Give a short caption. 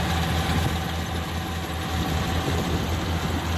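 Kubota R1-551 rice combine harvester running steadily under load as it cuts and threshes: a constant low diesel engine hum with a dense mechanical clatter over it, swelling and easing a little as the machine moves along.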